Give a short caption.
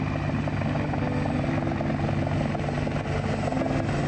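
Large multi-blade military heavy-lift helicopter of the CH-53 type, flying low over the surf and setting down on a beach. Its rotor and turbines make a loud, steady din that does not let up.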